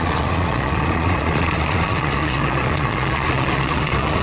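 Heavy dually pickup truck with a truck camper crawling at walking pace over a deeply potholed dirt road, its engine running steadily at low revs, with a few faint ticks.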